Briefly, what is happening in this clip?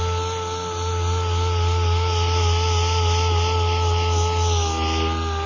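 Pneumatic dual-action orbital sander starting up.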